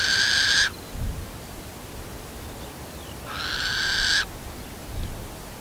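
Little owl giving two rasping calls about three and a half seconds apart. Each lasts about a second, swells in loudness and then stops abruptly.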